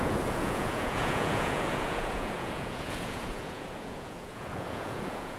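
Ocean surf washing up the beach, with wind on the microphone: a steady rushing that dips a little near the end.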